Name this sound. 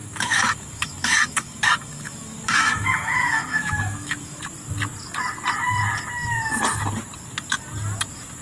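rooster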